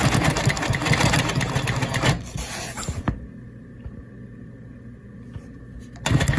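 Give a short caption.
Longarm quilting machine stitching rapidly while doing ruler work.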